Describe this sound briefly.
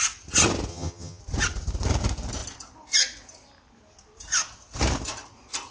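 Domestic canary's wings flapping in several short flurries as it flies and lands.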